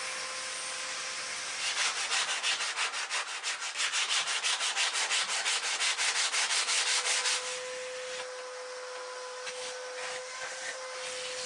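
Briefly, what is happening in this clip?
Electric palm sander running steadily with a motor whine as it sands a painted wooden panel.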